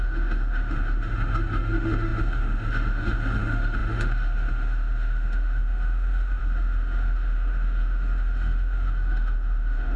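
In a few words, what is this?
race car engine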